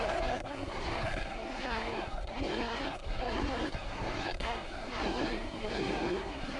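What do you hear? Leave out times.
Locomotive-hauled express train with ČD passenger coaches passing through the station at speed.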